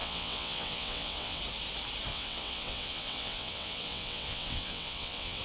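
Insects chirring in a fast, even pulsing rhythm that weakens near the end, over a steady low rumble of wind and road traffic.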